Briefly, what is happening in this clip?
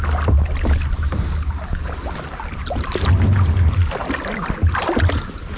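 Sea kayak being paddled: blade strokes splashing and water swishing along the hull in uneven surges. Wind buffets the microphone, adding a low rumble.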